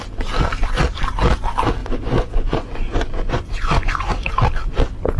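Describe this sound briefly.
Close-miked biting and chewing of refrozen foam ice: a continuous run of sharp, crackly crunches as chunks are bitten off the frozen block and chewed.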